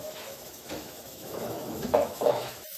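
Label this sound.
bird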